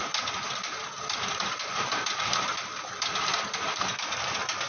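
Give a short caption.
Motorised cashew-nut shelling machine running steadily, with a constant whine and a dense, irregular clicking and rattling of cashew nuts and shells going through it.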